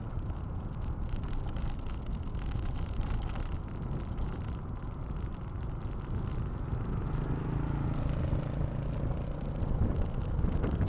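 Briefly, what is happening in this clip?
A vehicle driving along a road: a continuous low rumble of engine and road noise.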